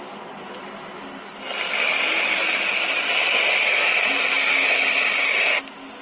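Whipped cream dispenser spraying whipped cream: a loud hiss that starts about one and a half seconds in, runs for about four seconds and cuts off suddenly.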